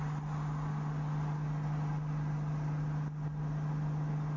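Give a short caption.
1966 Ford Mustang cruising at highway speed, heard from inside the cabin: a steady low engine drone over tyre and wind noise.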